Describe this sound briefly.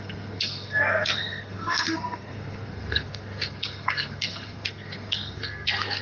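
Close-up eating sounds.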